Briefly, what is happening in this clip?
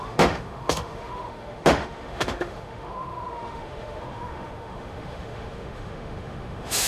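A steady low diesel engine rumble.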